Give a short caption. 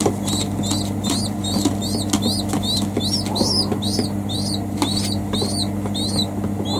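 Feral pigeon squab begging.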